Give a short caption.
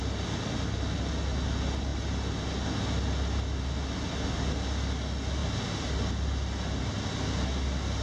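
A tour boat's engine drones steadily at cruising speed, with water rushing in the wake and wind on the microphone.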